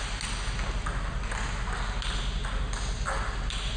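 Table tennis balls clicking off tables and bats, a string of sharp, irregularly spaced clicks, some with a short ring after them, over a steady low hum.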